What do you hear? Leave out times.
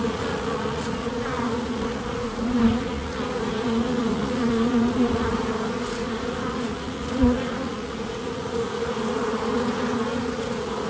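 Honey bees buzzing at the entrance of their hive.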